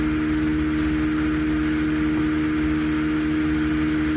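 Steady electrical hum with a strong fixed tone and several fainter ones, over a faint even hiss; nothing else happens.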